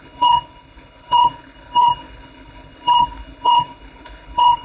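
Touchscreen car navigation head unit beeping once per key press: six short beeps, all at the same pitch, spaced unevenly as a number is keyed in on its Bluetooth dial pad and the call button is pressed.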